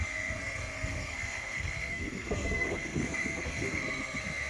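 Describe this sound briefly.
Angle grinder running with a steady high whine as its disc cuts through a metal bike lock.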